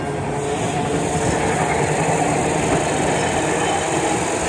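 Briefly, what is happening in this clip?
Vintage electric tram running along the rails.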